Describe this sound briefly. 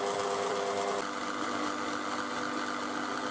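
A few light clicks.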